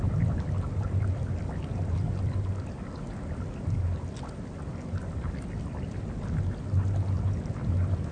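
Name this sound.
glacier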